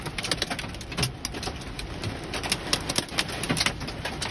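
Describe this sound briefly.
Hail and heavy rain hitting a car's windshield and roof, heard from inside the car: a dense, irregular patter of sharp clicks and knocks over a steady hiss.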